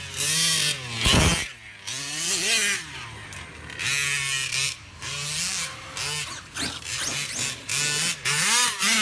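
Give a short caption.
Two-stroke engine of a gas-powered Kraken RC buggy revving up and down over and over as it is driven.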